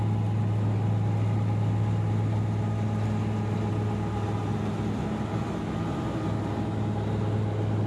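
New Holland Dabang tractor driving a Salman Sarwar wheat-straw chopper under load: the chopper picks up stubble and blows the chopped straw out through its delivery pipe. The engine and chopper make a loud, steady drone with a strong low hum and a few steady higher tones.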